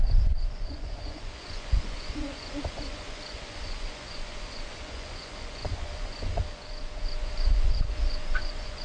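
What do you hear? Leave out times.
Wild turkey gobbler gobbling and calling, over a steady, evenly pulsing insect chirp and a low rumble.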